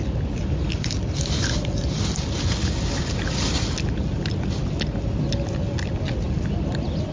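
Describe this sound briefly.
Close-up handling noises.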